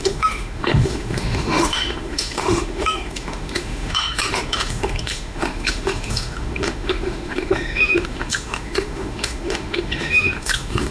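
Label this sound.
spoon and bowl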